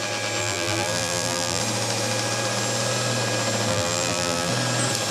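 UWANT M300 handheld mattress vacuum running steadily, a high motor whine over a low hum. It is switched off about five seconds in, and the whine falls as the motor spins down.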